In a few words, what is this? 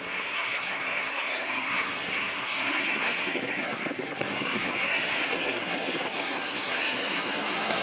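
jet airliner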